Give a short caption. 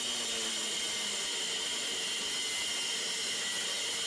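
Angle grinder with a cut-off disc spinning up and cutting through a seized bolt in a car's rear lower control arm: a loud, steady, high grinding.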